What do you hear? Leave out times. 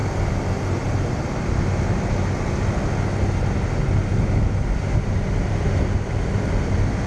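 Motorcycle engine running steadily while under way, mixed with road and wind noise.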